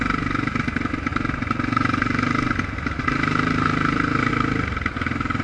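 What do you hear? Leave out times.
Motorcycle engine running at a steady pace as it rides along a sandy wash.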